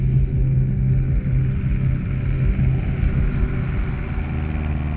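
Light single-engine propeller airplane's engine droning steadily as it flies past, the tone dropping lower about four seconds in.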